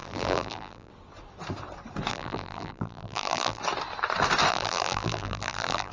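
Plastic bags and food packaging rustling and crinkling as they are rummaged through and moved about, in irregular bursts that grow busier about two and a half seconds in.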